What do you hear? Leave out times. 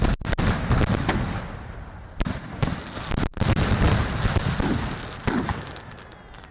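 Fireworks display: aerial shells bursting in rapid runs of bangs, coming in loud clusters with short lulls between them.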